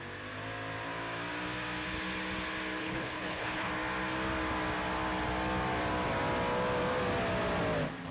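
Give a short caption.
Modified pulling tractor with several engines pulling a weight-transfer sled at full throttle.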